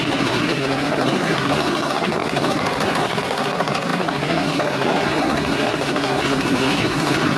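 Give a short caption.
Robinson R44 helicopter running on the ground with its rotors turning.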